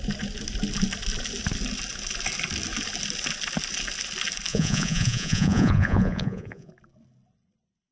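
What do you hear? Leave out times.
Underwater water noise picked up through a camera's waterproof housing: a steady muffled hiss and rumble.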